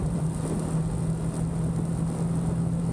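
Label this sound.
motorcycle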